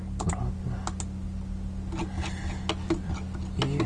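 Scattered computer mouse and keyboard clicks over a steady low electrical hum.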